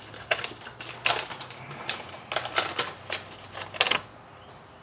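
Paper being handled: a folded instruction sheet opened out, making a string of short, sharp, irregular crackles.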